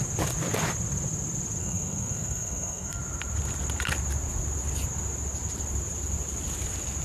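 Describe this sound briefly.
A steady high-pitched insect drone, with faint footsteps and a few small clicks of gear being handled.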